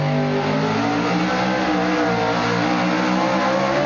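Chevrolet pickup's 6200 cc small-block V8 running hard at high revs while pulling a weight-transfer sled. Its pitch drops about a second in, holds, then falls away near the end.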